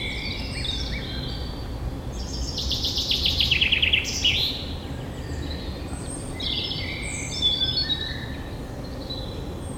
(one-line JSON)
{"title": "Lasne, Belgique - In the woods", "date": "2017-05-21 16:30:00", "description": "Recording of the birds in the woods. The first bird is a Common Chaffinch. After it's a Blackbird.", "latitude": "50.70", "longitude": "4.51", "altitude": "113", "timezone": "Europe/Brussels"}